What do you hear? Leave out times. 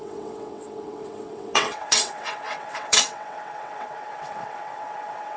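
Small steel pieces clanking on a steel welding table.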